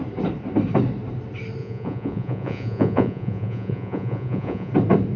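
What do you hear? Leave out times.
JR West local train running, heard from inside the carriage.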